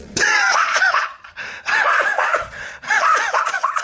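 High-pitched laughter in three short bursts, each a run of quick rising-and-falling "ha" sounds.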